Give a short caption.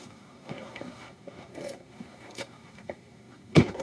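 Light rustling and small taps of cardstock being handled and pressed together by hand.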